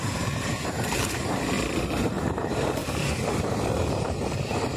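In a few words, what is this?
motorcycle engine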